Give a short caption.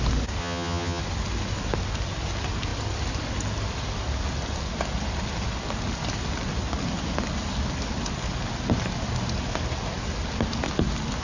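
Steady rain falling in a forest, with many single louder drops landing close by as sharp ticks scattered through the patter.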